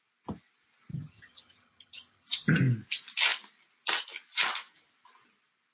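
Baseball trading cards being handled: a few dull knocks as a card stack is set down on the table, and several brief papery swishes as cards are slid and shuffled.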